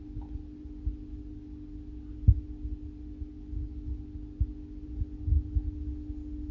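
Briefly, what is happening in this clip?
A steady low hum.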